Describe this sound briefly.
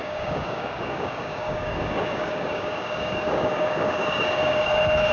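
Airliner engines running steadily with a whine that holds its pitch, under a dense rush of engine noise. Uneven low buffeting of strong wind on the microphone runs underneath.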